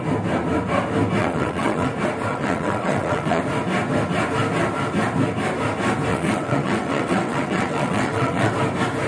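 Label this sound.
woodworking tool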